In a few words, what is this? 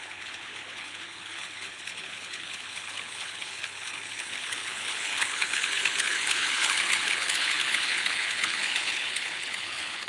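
toy train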